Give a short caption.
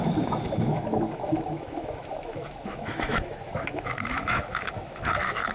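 Scuba diver's exhaled breath bubbling out of the regulator, heard underwater.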